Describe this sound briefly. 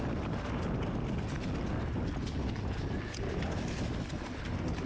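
Mountain bike descending a dirt forest trail at speed, heard from a camera on the rider: wind rushing over the microphone with the tyres rumbling and the bike rattling over the rough ground.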